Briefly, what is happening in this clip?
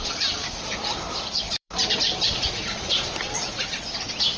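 Turkey poults peeping: many short, high chirps from a flock of chicks.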